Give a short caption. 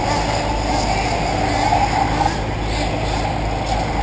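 Steady drone of radio-controlled off-road race cars' motors running around a dirt track.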